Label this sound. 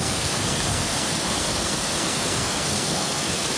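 waterfall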